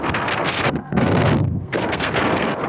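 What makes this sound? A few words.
wind noise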